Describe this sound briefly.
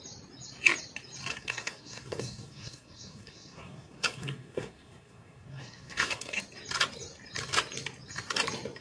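Small knife blade carving and scraping a dry, crumbly block of remolded soap: irregular crisp crunches and scrapes, some sharper and louder than others.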